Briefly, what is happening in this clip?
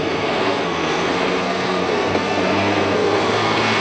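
A group of small motor scooters running, riding off and passing close one after another.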